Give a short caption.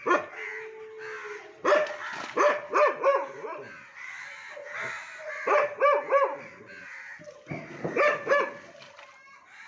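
A dog barking over and over in quick runs of barks, with short pauses between runs.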